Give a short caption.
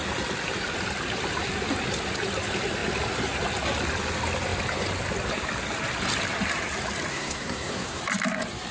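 Creek water running steadily over stones.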